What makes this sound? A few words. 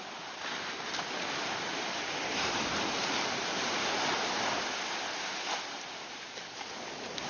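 surf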